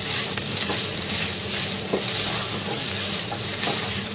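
Cooked rice being stirred and turned over with a slotted spatula in a hot frying pan, with a soft sizzle and light scraping of the spatula against the pan. A faint steady low hum runs underneath.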